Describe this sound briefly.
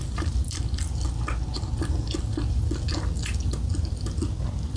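Close-miked chewing and biting of a crisp pan-fried chicken wonton: many small mouth clicks and crunches.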